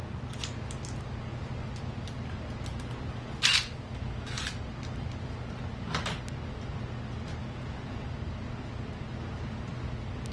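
DeWalt cordless impact driver tightening a mounting-plate screw into the ceiling: a few short clicks, then near the end a second-and-a-half burst of rapid hammering as the screw is driven home, over a steady low hum.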